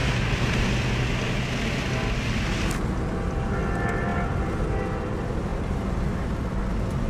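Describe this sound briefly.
Norfolk Southern local freight train moving on the rails, with a steady low rumble and wheels clacking.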